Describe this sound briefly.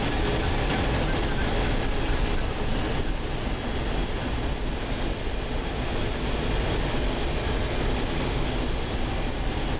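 Steady flight-deck noise inside a C-17 Globemaster III in low-level flight: a continuous, even rush of engine and airflow noise with faint steady tones.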